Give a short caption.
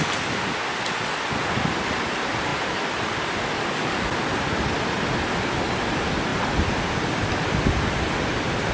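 Steady rushing of a shallow river flowing over stones.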